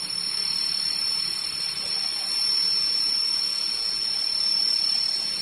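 Steady, high-pitched insect chorus in tropical forest, a shrill drone that holds the same few pitches throughout.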